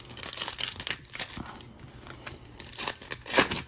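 Foil wrapper of a Donruss Optic football card pack being torn open and crinkled in two spells, with a short lull about halfway and the loudest crinkle near the end.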